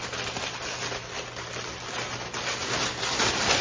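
Tissue paper rustling and crinkling as sheets are pulled apart and handled, faint at first and getting louder near the end.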